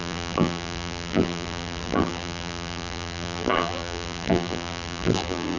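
Pestle pounding in a mortar in a steady rhythm, about one stroke every 0.8 s, with one beat skipped near the middle.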